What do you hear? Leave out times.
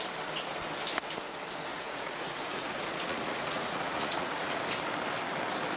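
Steady rain falling on a wet tiled terrace floor: a constant hiss with many individual drops splashing and ticking.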